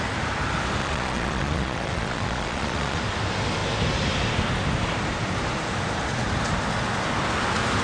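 Steady road traffic, cars and trucks driving past. One vehicle gets louder near the end as it approaches.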